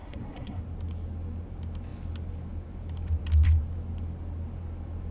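Scattered clicks of typing on a computer keyboard, with a dull thump about three seconds in, over a steady low hum.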